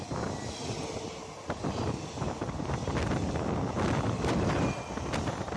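Passenger coaches of an express train passing close by at speed, their wheels clattering and clicking sharply over the rail joints. The sound begins to fade near the end as the last coach goes by.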